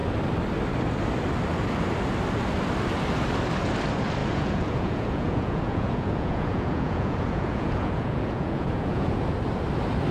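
Heavy ocean surf breaking and washing up the beach in a steady, unbroken rush of water.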